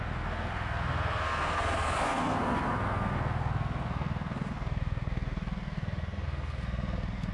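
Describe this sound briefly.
V-22 Osprey tiltrotor taxiing with its two turboshaft-driven rotors turning in helicopter mode: a steady, deep, uneven rotor beat under a rushing engine noise.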